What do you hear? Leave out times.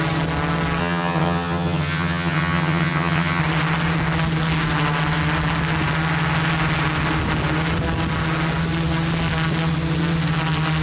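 FPV quadcopter's motors and propellers buzzing loudly and steadily as it hovers low, the pitch shifting a little with the throttle.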